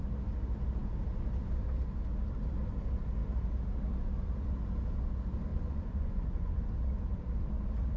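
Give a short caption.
Scania R440 truck on the move, its diesel engine running at a steady low drone with road noise and no change in speed or revs.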